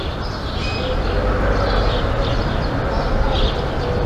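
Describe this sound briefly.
Outdoor ambience: small birds chirping again and again over a steady low background rumble.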